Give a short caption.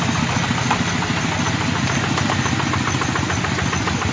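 A small engine running steadily with an even, rapid low pulse.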